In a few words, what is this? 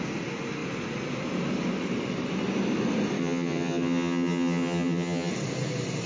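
truck engine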